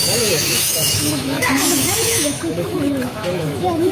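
Water and mud splashing as hands grope through a shallow muddy pond, a hissing splash that is strongest in the first half and then fades, with faint voices underneath.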